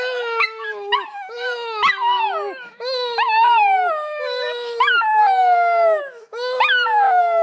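Chiweeny (chihuahua–dachshund mix) puppy howling: a string of drawn-out howls, each dropping in pitch at its end, the longest ones near the middle.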